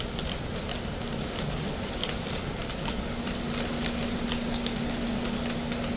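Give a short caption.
HO scale model freight train rolling along sectional track: the cars' small wheels click irregularly over the rail joints.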